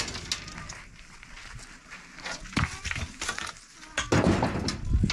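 Heavy rough stones being unloaded from a pickup truck's bed onto rocky ground: a sharp knock about three seconds in, then a heavier thud with scraping and rolling about a second later.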